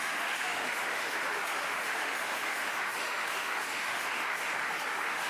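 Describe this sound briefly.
Audience applauding: steady clapping that starts suddenly and holds at an even level throughout.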